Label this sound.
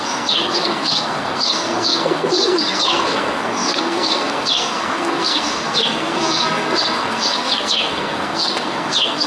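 birds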